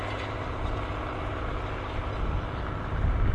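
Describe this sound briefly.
Large tractor diesel engines working under load.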